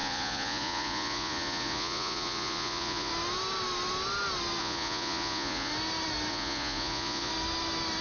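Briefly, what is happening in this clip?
Brushless motors and ducted propellers of a cinewhoop FPV drone, heard close up from its onboard camera.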